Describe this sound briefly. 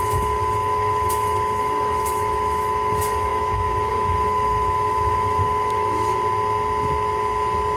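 Passenger train running slowly, heard from inside the coach.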